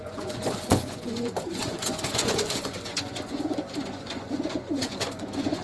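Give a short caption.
Domestic pigeons cooing in a loft: many short, low coos, thickest in the first two-thirds, with several brief noisy rustles in between.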